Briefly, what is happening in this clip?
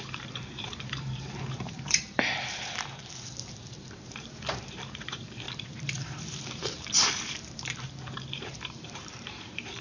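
Eating corn on the cob: biting kernels off the cob, with wet chewing and lip-smacking. A few sharp mouth clicks stand out over the steady chewing.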